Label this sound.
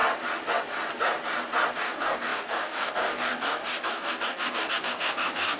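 sanding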